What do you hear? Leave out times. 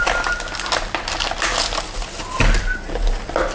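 Hands tearing and crinkling the plastic shrink-wrap on 2017 Panini XR football card boxes and handling the cardboard boxes and foil packs: irregular crackling, tearing and small clicks.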